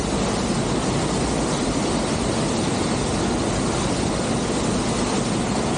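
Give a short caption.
Fast passenger ferry under way at speed: a steady rushing noise of engine drone, wind and churning wake water.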